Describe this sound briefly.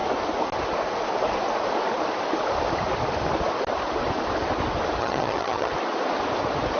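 Steady rushing of a flowing stream over rocks, with low rumbles that come and go.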